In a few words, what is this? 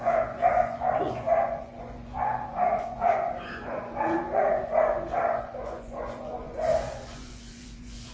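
dog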